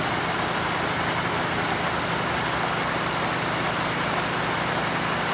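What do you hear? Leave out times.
Grain augers running while loading a grain trailer: a steady machine hum with a regular low throb, under a constant rushing hiss of grain pouring from the auger spouts into the trailer.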